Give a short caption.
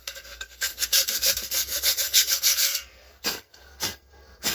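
Sandpaper rubbed rapidly back and forth over the rim of a 12-inch speaker's plastic frame, cleaning the gluing surface before the new surround is fitted.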